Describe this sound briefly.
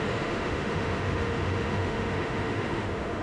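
A car driving by.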